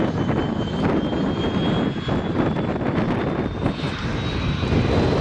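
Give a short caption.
Aérospatiale AS 332 Super Puma helicopter running on the ground with its main rotor turning: a loud, steady rotor-and-turbine noise.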